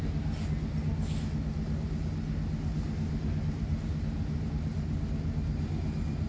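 Steady low diesel drone of a large passenger ship's engines and the tug at its bow as the ship comes alongside, with a few faint short high sounds in the first second or so.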